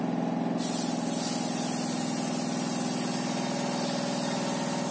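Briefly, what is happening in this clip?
A homemade table circular saw, belt-driven by a single-cylinder Dongfeng-type diesel engine, rips a wooden plank. The engine runs steadily throughout.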